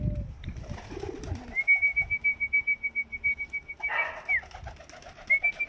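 Domestic fancy pigeons cooing in low, rolling calls, then a high, rapid trill held at one pitch for almost three seconds, starting about one and a half seconds in and starting again near the end.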